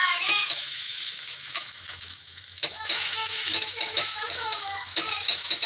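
Egg paniyaram batter sizzling in hot oil in the cups of a paniyaram pan, with sharp clicks of a stick tapping the pan as the egg balls are turned.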